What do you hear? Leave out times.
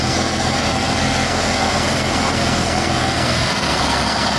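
Caterpillar 3406 inline-six turbo diesel in a Peterbilt 379 dump truck idling steadily.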